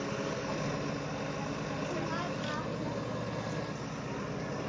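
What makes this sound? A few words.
truck engine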